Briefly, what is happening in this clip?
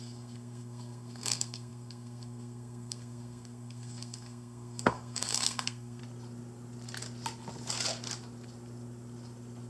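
Scattered rustles and crinkles of a paper sheet and a few light knocks as a small painted figurine is handled and set down on it, over a steady low hum.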